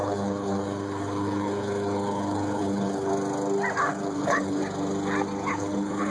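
Dogs barking, about five sharp barks from about three and a half seconds in, over the steady drone of a small engine running nearby, like a lawn mower's.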